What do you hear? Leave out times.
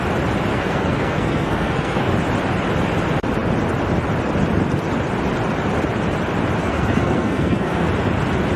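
Ocean surf washing onto a sandy beach: a steady rush of breaking waves and spreading water.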